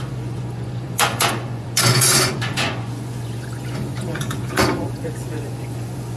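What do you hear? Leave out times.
Falafel frying in the oil of a commercial deep fryer over a steady low hum.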